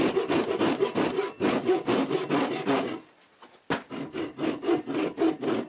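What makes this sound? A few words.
hand saw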